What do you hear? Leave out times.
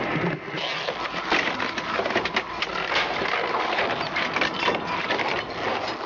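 Twin-shaft industrial shredder tearing up car tyres on their steel wheels: continuous grinding and crunching, packed with sharp cracks and knocks as the cutters bite into rubber and metal.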